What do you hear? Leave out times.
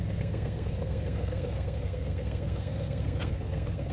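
AC Cobra replica's V8 engine running under way.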